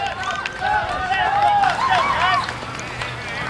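Several high-pitched voices calling and cheering over one another, with no clear words, strongest between about a half and two and a half seconds in: youth ballplayers and spectators shouting at a baseball game.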